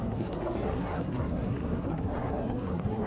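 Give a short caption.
Maxxis mountain-bike tyres rolling fast over a dirt trail covered in dry leaves, a loud, steady rush with many small knocks from the bike going over bumps. Wind buffets the action-camera microphone throughout.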